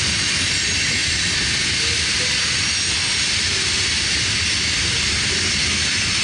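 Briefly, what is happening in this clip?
Covered hopper cars of a freight train rolling past on steel rails: a steady wheel rumble under a continuous high hiss from wheels on the rail.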